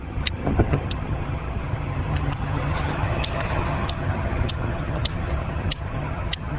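Steady low rumble of road and engine noise inside the cabin of a 2010 Mercedes-Benz GLK on the move, with scattered sharp clicks.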